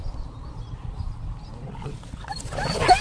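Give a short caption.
Dogs moving about on grass with a few soft thuds.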